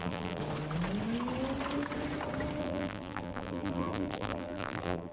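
Rear-loader garbage truck compacting a load: the engine revs up about half a second in and holds higher as the hydraulic packer blade sweeps down onto a mattress and wooden boards, with repeated cracking and snapping of the wood.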